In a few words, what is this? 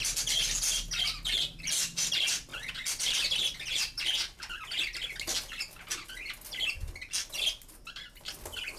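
budgerigar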